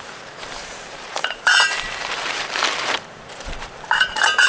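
Metal camping cookware being handled: one sharp ringing clank about one and a half seconds in, then a quick run of clinks and rattles near the end.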